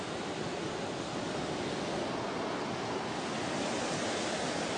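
Surf washing in over the sand at the water's edge: a steady wash of small broken waves, swelling slightly midway.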